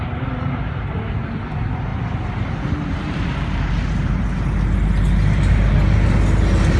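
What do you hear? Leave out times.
Tezgam Express passenger coaches rushing past at speed, wheels clacking over the rail joints.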